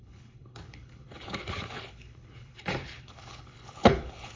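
Rummaging in a cardboard box, with plastic packaging rustling and two sharp knocks about three and four seconds in, the second the loudest.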